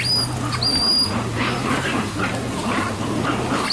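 Infant vervet monkey giving short, thin, high-pitched squealing calls: one just after the start, one about a second in and one at the very end, over a steady low hum.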